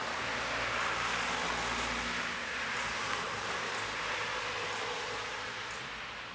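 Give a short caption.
Road traffic passing a pedestrian crossing.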